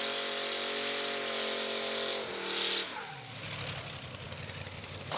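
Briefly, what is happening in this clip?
Chevy 400 small-block V8 held at high revs during a burnout, rear tyres spinning with a steady hiss.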